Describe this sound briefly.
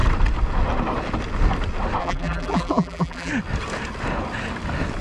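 Mountain bike riding a rough dirt singletrack.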